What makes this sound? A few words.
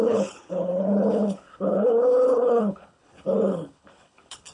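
dog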